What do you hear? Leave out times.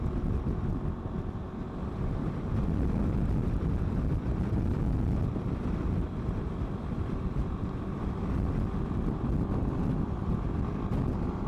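Wind rushing over the microphone, mixed with the running engine of a 2015 Suzuki Burgman 400 scooter as it accelerates up to highway speed.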